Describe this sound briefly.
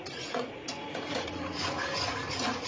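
A spoon stirring thick pav bhaji in a cooking pot, scraping through the bhaji and along the pot, with several sharp knocks of the spoon against the pot.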